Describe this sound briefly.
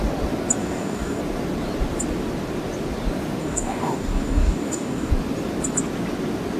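Steady rushing noise of river water and wind at an outdoor camera microphone.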